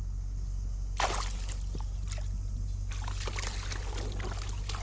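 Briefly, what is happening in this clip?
Hands splashing and sloshing in shallow muddy water.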